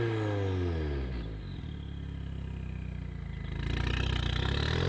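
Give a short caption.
Subaru Levorg 2.0T's turbocharged flat-four engine through a catless downpipe and valved performance exhaust, revved again and again. The first three short revs are quieter, with the exhaust valves closed.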